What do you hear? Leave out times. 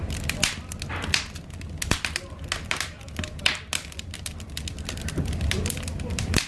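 Wood logs burning in a fireplace.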